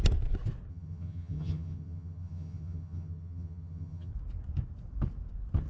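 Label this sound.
handling noise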